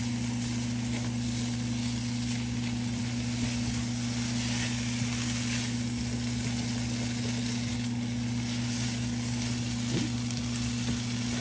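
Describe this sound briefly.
Sliced deli chicken and ham with shredded cheese sizzling steadily in a frying pan while being stirred and pushed around with a utensil. A steady low hum runs underneath.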